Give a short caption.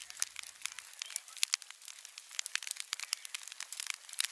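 Small wood fire of twigs and branches crackling under a wire grill.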